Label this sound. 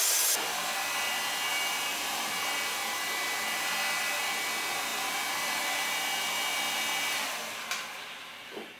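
heat gun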